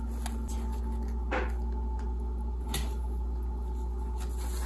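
A pet rabbit moving about among hay and cardboard boxes, making a few faint light taps and rustles over a steady low room hum.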